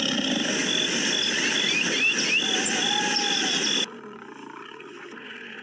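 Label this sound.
tiger roar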